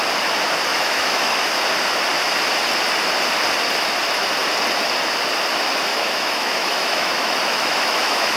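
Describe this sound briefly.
Steady rush of a wide, fast river running over a shallow, rippled bed.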